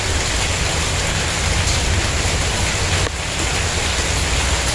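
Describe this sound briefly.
Steady rain falling on a tiled courtyard and potted plants, with a continuous low rumble underneath.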